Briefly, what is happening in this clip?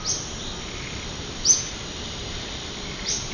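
Outdoor forest ambience: a steady high insect drone.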